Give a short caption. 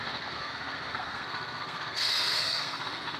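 Steady street traffic and truck-engine noise.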